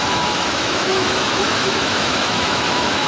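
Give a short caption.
Steady hiss of rain on a wet railway platform, with a constant thin high-pitched tone running through it.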